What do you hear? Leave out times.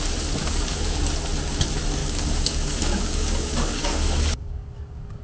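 Meat sizzling on a gas grill's grate, a steady frying hiss with scattered crackles.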